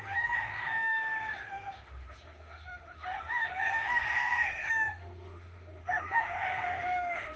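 Chickens calling: three long, drawn-out calls, with short low clucks in between near the end.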